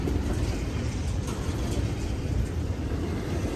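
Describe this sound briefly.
Double-stack intermodal container train's loaded well cars rolling past at close range: a steady rumble of steel wheels on rail, with scattered sharp clicks.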